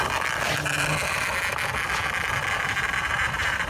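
Blue plastic toy truck dragged over packed dirt on a string, its wheels and body giving a steady, grainy rattling scrape.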